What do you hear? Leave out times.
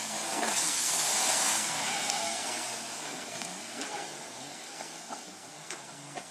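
Jet ski engine running as the craft circles and passes close by, its pitch rising and falling again and again.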